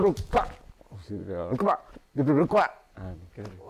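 A man's voice making short, sharp wordless calls with sliding pitch, several in a row, vocalising the accompaniment to a Balinese dance movement as he demonstrates it.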